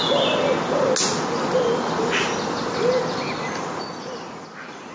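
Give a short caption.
A woodland bird soundtrack: low bird calls repeated in quick runs, with high chirps of small birds over them.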